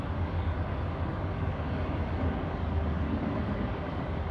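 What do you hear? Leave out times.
Autorack freight cars rolling past at a grade crossing: a steady rumble of steel wheels on rail, heaviest in the low end, with no let-up.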